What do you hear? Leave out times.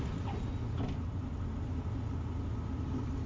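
Single-engine light aircraft's piston engine and propeller, heard from inside the cockpit, running with a steady drone.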